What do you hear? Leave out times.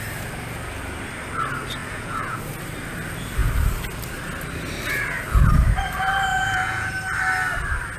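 Crows cawing again and again.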